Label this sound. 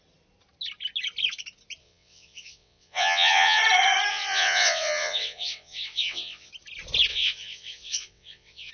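rooster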